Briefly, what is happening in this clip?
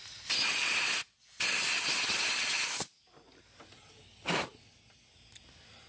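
Compressed-air blow gun firing repeated blasts into the glow plug wells of a diesel cylinder head, clearing out sand and dust before the glow plugs are removed.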